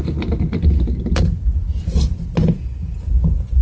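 Handling noise: scattered light clicks and a few sharper knocks, the loudest about one and a half seconds in and again a second later, as slime and a small plastic bowl are handled on a wooden floor.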